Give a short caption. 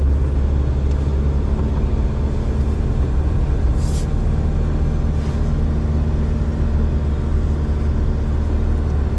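Car engine hum and road rumble heard from inside the cabin as the car drives steadily along a hill road.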